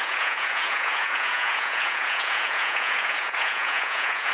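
Audience applauding, dense and steady, with the two women on stage clapping along.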